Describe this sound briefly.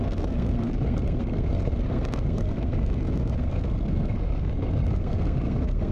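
Loud, steady rush of wind buffeting a handlebar-mounted camera's microphone on a road bike riding at speed, with scattered sharp clicks throughout.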